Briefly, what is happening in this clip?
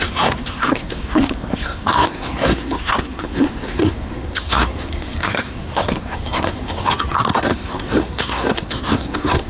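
Hard icicle ice being bitten and chewed.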